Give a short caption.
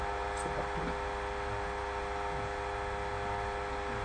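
Steady electrical mains hum of several tones at once.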